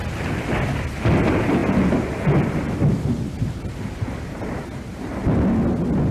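Thunderstorm sound in a dark ambient track: rolls of thunder rumbling over a steady rain-like hiss, the loudest roll starting about a second in and another about five seconds in.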